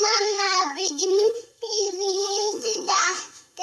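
A toddler singing in a high, small voice: two long sung phrases with held notes, a short breath between them, and a third starting just before the end.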